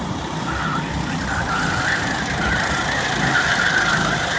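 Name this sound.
kart engines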